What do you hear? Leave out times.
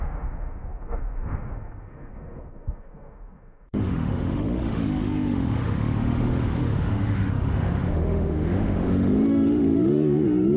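A motocross bike's engine revving up and easing off over and over, its pitch rising and falling through the gears, heard from on board the bike.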